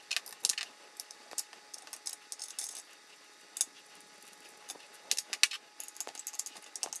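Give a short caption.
Small steel socket-head cap screws and a hex key clinking and rattling against an aluminium T-slot bed and its rod-support blocks as the blocks are unbolted.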